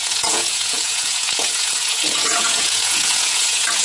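Chopped onions sizzling as they fry in hot oil in a kadai, freshly added on top of dried red chillies, garlic and ginger. A spatula scrapes and knocks against the pan a few times as they are stirred.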